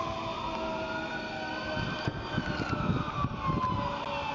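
Emergency vehicle sirens on a slow wail. One rises in pitch for a couple of seconds and then falls away, with other siren tones overlapping underneath.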